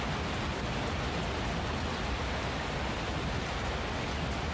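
Pouring rain, a steady even hiss with no separate knocks or other sounds standing out.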